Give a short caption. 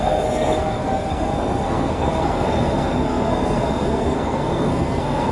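Kawasaki C151 metro train running at speed, heard from inside the passenger car: a steady rumble of wheels on track.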